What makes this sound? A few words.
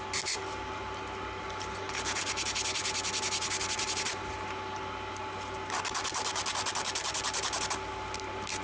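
nail file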